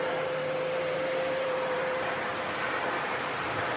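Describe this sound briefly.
Kärcher WD3 wet and dry vacuum cleaner running steadily, a loud rush of suction under a constant motor whine, with a lower tone that comes and goes as the air flow through the hose and nozzle changes.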